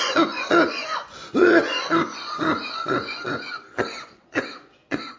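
A man's coughing fit: a rapid run of harsh coughs for about four seconds, then three single coughs spaced out near the end.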